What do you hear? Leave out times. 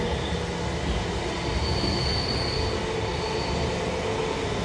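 Inside a heritage S set double-deck electric train accelerating away: a whine rising steadily in pitch over the rumble of the wheels on the rails.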